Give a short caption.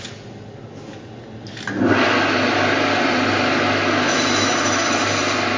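Electric band saw cutting through a whole fish. The motor hums under a few knocks of the fish being handled.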